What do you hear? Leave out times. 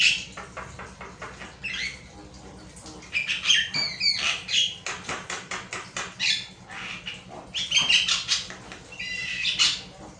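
Javan myna (jalak kebo) singing in full voice, without a break.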